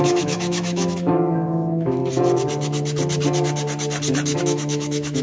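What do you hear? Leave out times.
Hand sanding of a chef's knife handle of black walnut, ebony and brass scales: quick, even back-and-forth strokes of abrasive on the handle.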